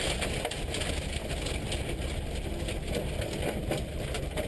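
Subaru rally car rolling slowly onto a gravel and grass pull-off on a flattened right-front tire, engine running low. A dense, irregular crunching and clicking of gravel under the tires runs throughout.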